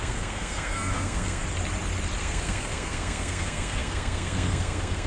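Steady outdoor ambience of broad hiss and low rumble, with two faint short bird calls, one about half a second in and one near the end.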